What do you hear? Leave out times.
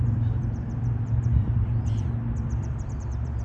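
Steady low hum of distant traffic.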